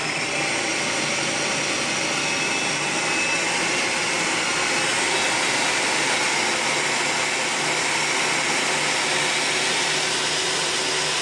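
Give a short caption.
Rockwell Model 20 drill press running on its three-phase electric motor: it switches on at the outset and runs with a steady mechanical whine.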